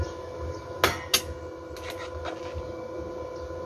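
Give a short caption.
Scattered metal clanks and clicks as steel pipe, rebar and tools are handled on a workbench, over a steady electrical hum.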